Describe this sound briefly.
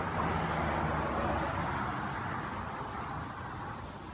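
A road vehicle passing by.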